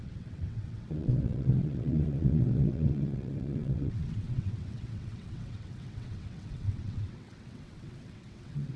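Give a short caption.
Thunder rolling over steady rain.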